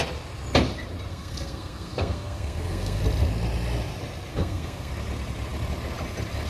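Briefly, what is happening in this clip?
Diesel engines of tipper trucks and a JCB backhoe loader running with a steady low rumble.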